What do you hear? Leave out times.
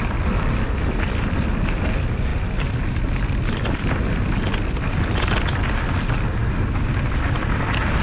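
Wind buffeting the microphone of a camera riding on a moving mountain bike: a loud, steady rumble, with many small clicks and rattles scattered through it.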